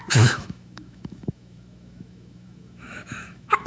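A girl sneezing, with two short, loud bursts, one about half a second in and one near the end. The second follows a brief breathy intake.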